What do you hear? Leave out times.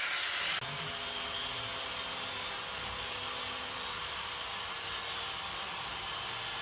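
Angle grinder running, its disc cutting grooves into a thick wooden chopping board.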